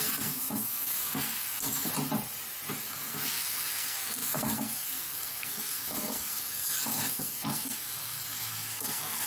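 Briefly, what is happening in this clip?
Metal spatula stirring and scraping shredded cabbage and fish heads around a stainless steel kadai: irregular scrapes and light taps over a faint steady sizzle.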